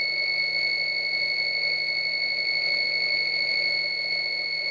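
APC Back-UPS 500 alarm sounding a continuous, steady high-pitched beep while the unit runs on battery under a heavy 3D-printer load, which the owner takes as perhaps a protest that it is at its limit.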